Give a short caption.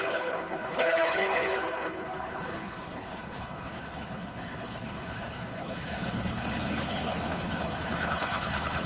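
Freight diesel locomotive horns sounding over the steady rumble and clickety-clack of a passing freight train.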